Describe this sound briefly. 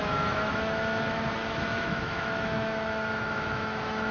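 Electric motor and propeller of a Bix3 foam trainer plane whining in slow flight, heard from its onboard camera with wind rushing over the microphone. The whine holds a steady pitch and steps up several times as the motor speed changes.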